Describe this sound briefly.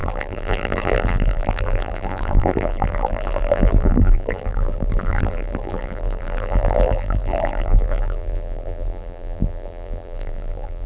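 Muffled underwater sound from a submerged camera: water churning and gurgling against it over a low steady rumble, in irregular surges.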